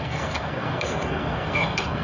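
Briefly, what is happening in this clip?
A metal spoon clinking and scraping against a bowl as thick sweet soy sauce is scooped and poured from it into a pot.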